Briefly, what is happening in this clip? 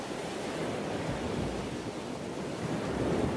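Ocean surf.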